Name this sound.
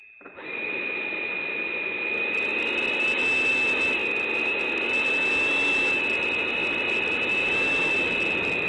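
electric ducted fan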